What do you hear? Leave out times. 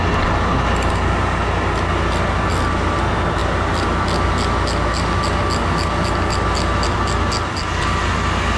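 Steady hum of condenser water pumps and their motors running.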